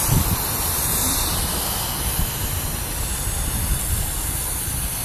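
Air hissing steadily out of a vehicle tire's valve as the tire is let down to a lower pressure for driving an off-road trail.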